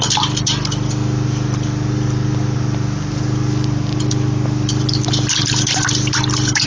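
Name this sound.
dog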